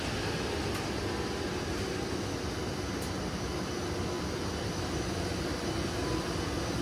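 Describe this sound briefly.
JR Freight EH200 electric locomotive and its freight train running past: a loud, continuous rolling rumble of wheels on rail.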